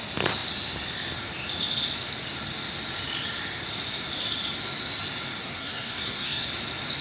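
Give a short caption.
Crickets chirping faintly, two different high-pitched pulsing calls overlapping throughout.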